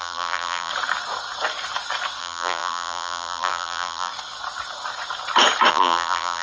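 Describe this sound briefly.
Salmon fish-head curry simmering in a pan, a steady soft bubbling.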